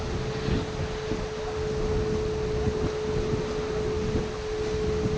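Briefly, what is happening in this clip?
Canal boat's engine running with a steady hum, with wind buffeting the microphone in a low, fluttering rumble.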